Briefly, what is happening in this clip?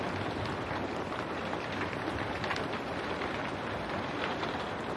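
Steady rain on window glass: an even hiss with scattered sharper drop ticks.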